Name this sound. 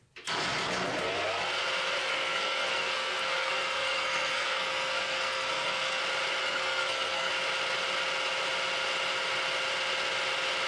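lathe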